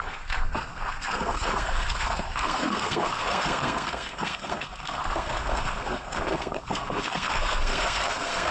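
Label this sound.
water splashing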